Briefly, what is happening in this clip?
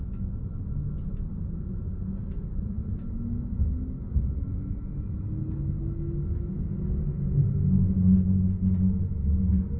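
A Stadler RABe 515 'Mutz' electric multiple unit pulling away and accelerating, heard from inside the driver's cab.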